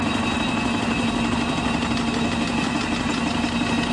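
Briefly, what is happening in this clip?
XQL channel letter bending machine running with a steady mechanical hum.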